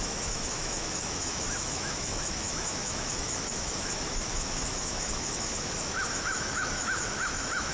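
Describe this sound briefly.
A steady chorus of insects chirping in a fast, even pulse, high in pitch.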